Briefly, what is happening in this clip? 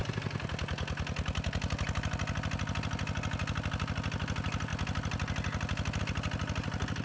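Two-wheel walking tractor's single-cylinder diesel engine running steadily with a rapid, even chug.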